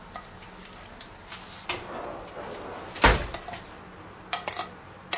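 A tin can of mushrooms being knocked and emptied into a stainless steel bowl. There is one heavy knock about three seconds in, followed by a few light metallic clinks of tin against the bowl.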